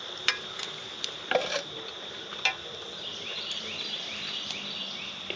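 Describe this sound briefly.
Steady high-pitched chorus of crickets.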